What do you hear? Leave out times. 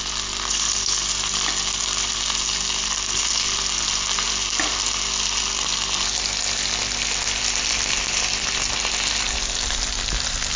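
Marinated chicken pieces sizzling as they shallow-fry in hot sunflower oil, a steady dense hiss.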